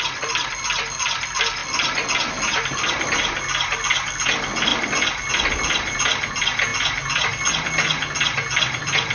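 Model solenoid beam engine running quietly on 6 volts: an even, rhythmic clicking and light metallic rattle from its mechanism, a few beats a second. A low hum grows louder near the end.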